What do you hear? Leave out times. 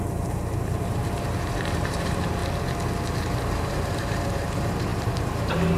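ABM Orion 1000 electric personnel lift driving: its electric drive motors hum and whine steadily, the whine stepping up and down in pitch several times.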